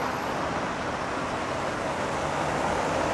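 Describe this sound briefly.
Open-top tour bus's engine running, heard from its upper deck, over the steady noise of city street traffic.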